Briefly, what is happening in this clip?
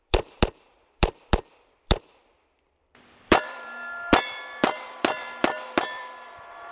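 Rapid strings of 9mm Glock pistol shots, with steel targets ringing out after hits.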